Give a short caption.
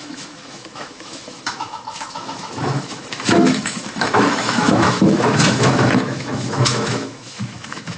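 Goats foraging and jostling at close range.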